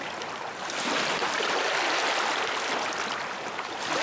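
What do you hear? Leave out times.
Small waves washing over a shallow pebble-and-stone shoreline.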